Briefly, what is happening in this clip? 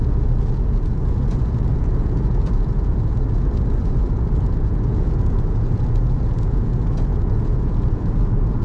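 Car driving in the rain: a steady low rumble of engine and road.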